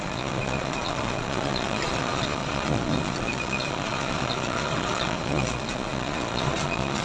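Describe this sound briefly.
Cabin noise inside a coach running at highway speed: a steady rumble from the engine and road.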